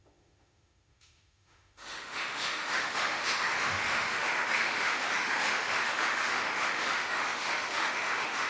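A hush, then audience applause breaking out suddenly about two seconds in and continuing as dense, steady clapping.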